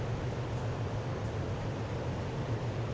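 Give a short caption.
Steady low mechanical hum with a noisy hiss over it, unchanging throughout, like a running fan or barn machinery.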